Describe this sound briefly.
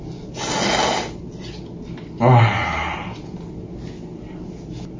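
A person slurping instant cup noodles, two long slurps one after the other.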